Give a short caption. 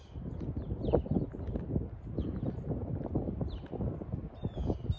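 Songbirds chirping, with repeated short high chirps that slide downward, over the low thudding and rumble of walking footsteps and the phone being carried.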